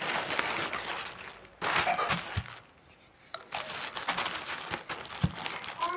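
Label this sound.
plastic sheet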